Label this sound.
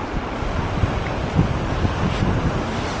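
wind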